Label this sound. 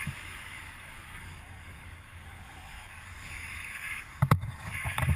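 wind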